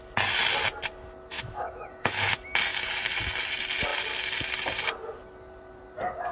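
Stick welding arc from a 6013 rod at about 95 amps, crackling in several short runs broken by gaps, then one longer run of about two seconds that stops about five seconds in.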